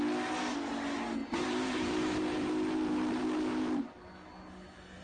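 Union Pacific 844 steam locomotive's whistle blowing a chord of several notes over a heavy hiss of steam. There is a short blast, then a longer one of about two and a half seconds, and the pitch sags as it shuts off.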